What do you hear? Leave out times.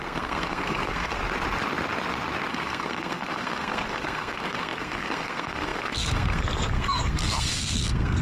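Steady rain falling, slowly growing louder.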